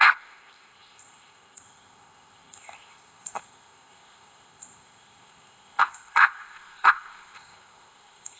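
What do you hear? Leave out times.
Turkey call sounding hen yelps.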